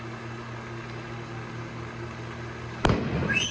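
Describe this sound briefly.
Fireworks display.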